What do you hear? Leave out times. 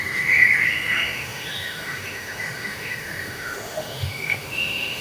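Outdoor chorus of insects buzzing and birds chirping.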